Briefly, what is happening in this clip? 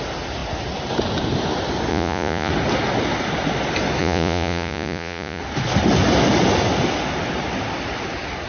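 Small sea waves breaking and washing up a sandy beach.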